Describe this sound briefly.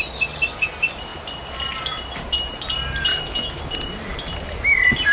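Small birds chirping and whistling.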